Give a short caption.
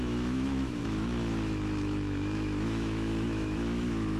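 Single-cylinder trail motorcycle engine running steadily under way, its pitch wavering a little.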